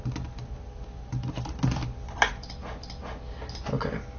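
Typing on a computer keyboard: a run of irregular key clicks, a few louder than the rest, as a name is typed in.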